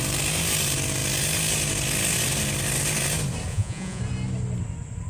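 Engine of a side-by-side UTV stuck nose-down in a mud hole, revved hard to spin it free: held high, dropping about three seconds in, then revved up and back down once more. A loud hiss over the engine cuts off as the revs drop.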